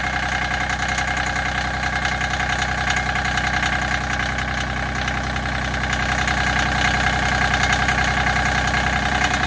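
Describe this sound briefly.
The homemade log splitter's engine being started: two short tries that die away.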